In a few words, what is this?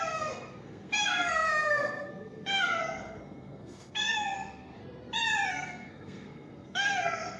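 cat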